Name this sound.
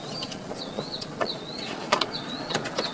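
bird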